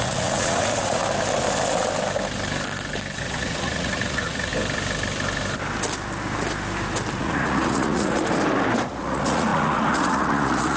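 Minibus engine running as the van pulls up on gravel, with scattered clicks and knocks in the second half.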